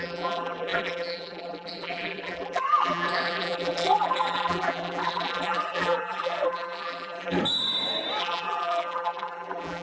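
Basketball game play on a hardwood gym floor: the ball bouncing, sneakers squeaking in short rising and falling chirps from about two and a half seconds in, and voices calling out, all echoing in the hall.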